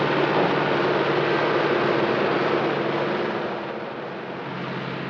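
Ford 7710 tractor's turbocharged diesel engine running steadily under load while ploughing, a constant drone. It becomes quieter about three and a half seconds in.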